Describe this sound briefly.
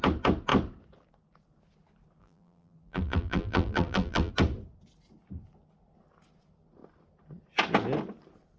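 Small hammer tapping rapidly on a tractor's hydraulic steering pump held in a vise, to knock the housing loose.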